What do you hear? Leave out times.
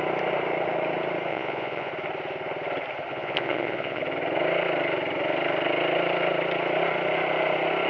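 Suzuki motorcycle engine running while riding a rough rocky, muddy dirt track.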